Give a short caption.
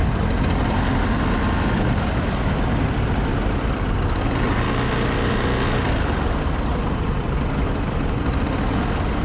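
Motorcycle engine running at low speed through slow, heavy road traffic, mixed with the rumble of surrounding trucks and cars. The sound is steady and loud, with the engine note rising and falling slightly as the bike creeps along.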